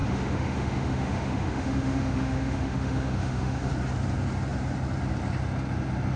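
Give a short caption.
Kubota DC-35 combine harvester running steadily at full speed while harvesting rice.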